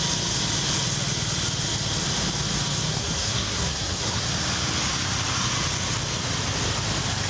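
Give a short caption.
Steady road noise from riding a motorbike: the engine running, with wind buffeting the microphone as a dense, fluttering rumble, amid other motorbike traffic.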